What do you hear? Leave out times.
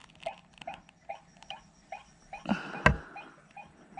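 White-breasted waterhens calling: short croaking notes repeated in quick, uneven series.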